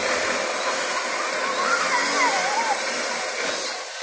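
An electric power drill runs steadily for about four seconds and then stops. A short warbling whistle sounds in the middle, and a single sharp click comes near the end.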